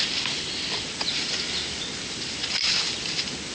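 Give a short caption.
Large pipe wrench clicking on a ribbed steel rebar as it is gripped and twisted to break the bar's hold in the soil.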